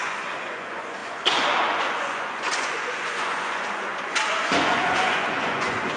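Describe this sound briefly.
Ice hockey play in an arena: skates scraping across the ice, with several sharp cracks of stick, puck and boards.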